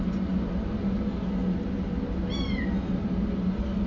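A kitten gives one short, high-pitched meow that falls in pitch at its end, about two and a half seconds in, over a steady low hum.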